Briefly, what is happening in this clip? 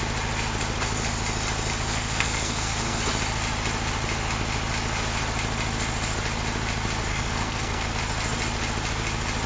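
Engine of a mobile band sawmill running steadily.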